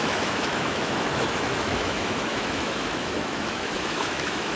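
Sea surf washing against shoreline rocks, a steady rushing of waves.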